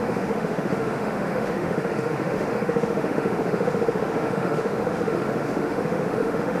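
Steady low mechanical drone, like a distant engine, with a hum that swells slightly in the middle, and faint short high chirps every half second or so.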